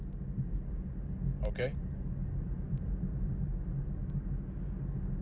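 Steady low rumble, with a single spoken word about one and a half seconds in.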